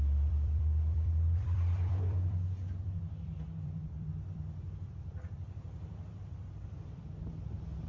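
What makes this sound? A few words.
boat engine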